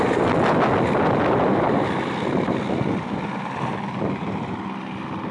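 Helicopter taking off and flying away, its rotor and engine noise loud at first and fading steadily from about one and a half seconds in as it moves off.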